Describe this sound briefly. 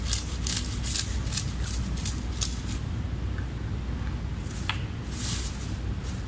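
Scales being scraped off a black tilapia inside a plastic bag: quick rasping strokes of the blade against the skin, with the bag crinkling.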